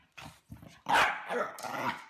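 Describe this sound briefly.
Puppy growling and yapping in a run of short calls.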